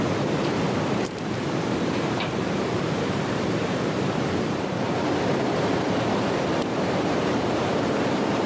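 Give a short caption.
Steady rush of flowing stream water, with a few light snaps and crackles as small twigs are fed onto a newly lit newspaper fire.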